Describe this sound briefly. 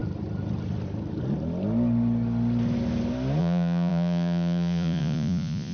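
A small motorboat's engine running and changing speed.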